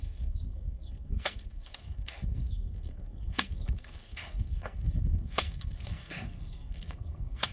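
Sharp, irregular clicks and knocks of hard objects, about a dozen of them and loudest about three and a half and five and a half seconds in, over a steady low rumble.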